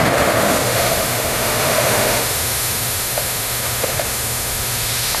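Loud, steady hiss of steam escaping from pipework. It is sharpest at the start and eases a little after about two seconds, with a few faint ticks later on.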